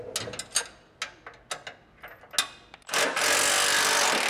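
Several sharp metallic clinks of the socket and wrench being fitted on the bolt. About three seconds in, a Milwaukee M12 cordless impact wrench starts hammering steadily, backing out a 14 mm transmission cross-member bolt.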